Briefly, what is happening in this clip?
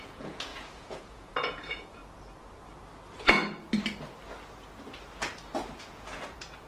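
Metal clinks and knocks as the top casting of a 1937 Lister D engine is set down on its studs and gasket and its nuts are fitted.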